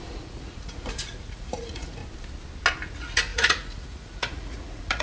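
Handling noise of a small circuit board and a sheet of film in gloved hands: a scattering of sharp little clicks and scrapes, with the loudest cluster about three and a half seconds in, over a low steady hum.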